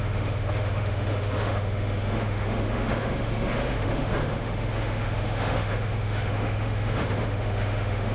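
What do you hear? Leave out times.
Large adventure motorcycle's engine running at a steady low hum while riding a gravel forest road, with irregular crunches and knocks from the tyres over loose gravel and rocks.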